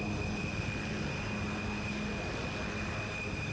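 Dassault Rafale's twin M88 turbofan engines running as the jet rolls along the runway: a steady high whine over a constant rushing noise.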